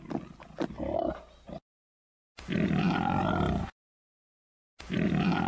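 Bearded pig grazing, with sharp clicks and short grunts. After a sudden cut-out, warthogs make two longer rough bursts of grunting while feeding.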